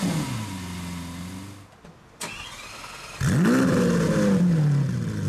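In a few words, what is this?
car engine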